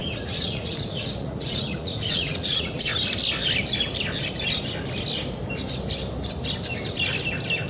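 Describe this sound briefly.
Many small birds chirping and twittering together in a dense, continuous chorus.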